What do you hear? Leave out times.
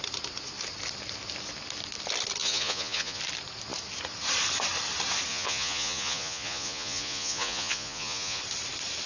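Sausages frying in oil in a pan over a wood campfire: sizzling with scattered sharp pops and crackles.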